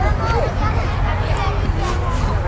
Le Touquet-Paris-Plage, France - Le Touquet - Plage
Le Touquet
Ambiance de plage un dimanche d'hiver ensoleillé